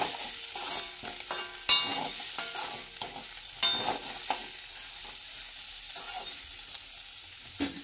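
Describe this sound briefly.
Metal ladle scraping and clinking against a kadhai in irregular strokes while stirring potato and bitter gourd pieces as they fry, over a faint sizzle.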